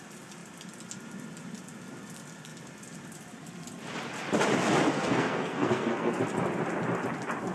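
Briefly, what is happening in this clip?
Steady rain.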